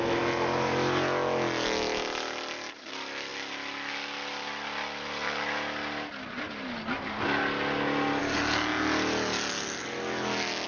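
V8-engined Can-Am race cars at racing speed, passing one after another. The engines rev hard, with pitch falling and rising as they change gear.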